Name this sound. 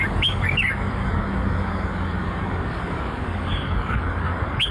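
bulbul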